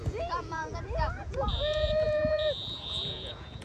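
A referee's whistle blown in two blasts, the first about a second long and the second a little shorter, over shouts from the field; a steady lower held tone sounds under the first blast.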